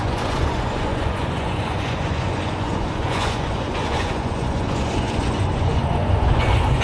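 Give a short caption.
Shopping cart's wheels rolling and rattling steadily across parking-lot asphalt, with a few louder clatters.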